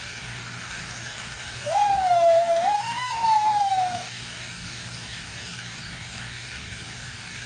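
Battery-powered toy train motors whirring steadily. About one and a half seconds in, a louder whistle-like tone wavers up and down for a couple of seconds and fades out.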